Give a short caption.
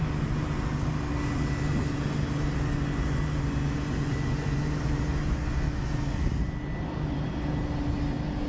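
A steady, low engine drone over wind noise on the microphone.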